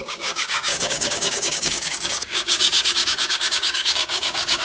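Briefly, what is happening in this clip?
Abrasive paper rubbed by hand over the rusty metal body of an old car horn.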